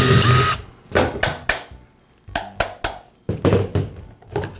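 Cordless impact driver running for under a second, backing out a screw from a reciprocating saw's aluminium gearbox housing, then a series of short clicks and knocks as the screws and tools are handled and the gearbox is pried open with a screwdriver.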